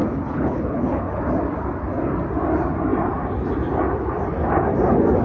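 F-16 fighter jet flying a display, heard from the ground as a steady jet rumble with most of its sound low down, swelling and easing slightly.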